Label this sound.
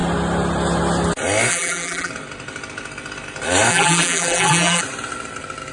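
chainsaw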